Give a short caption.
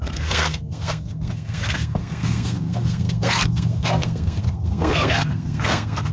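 Rooftop tent zippers being pulled and canvas rustling as someone climbs in and moves around on the mattress: a string of short scraping strokes over a steady low hum.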